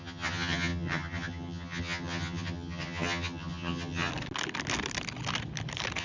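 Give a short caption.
Foil-lined plastic snack bag crinkling and crackling as it is handled and torn open by hand.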